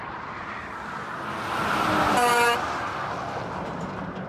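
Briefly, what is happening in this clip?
Heavy trucks passing close on a highway with engine and tyre noise.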